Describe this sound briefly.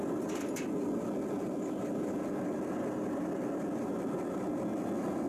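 Homemade gas-fired melting furnace running, its burner fanned by a washer-dryer blower, giving a steady rushing noise.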